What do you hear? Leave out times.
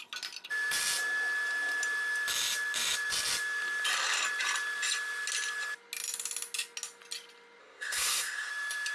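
Welding arc tacking steel square tubing.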